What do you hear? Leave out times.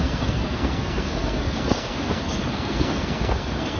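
Freight train of auto rack cars rolling past at close range: a steady noise of steel wheels on the rails.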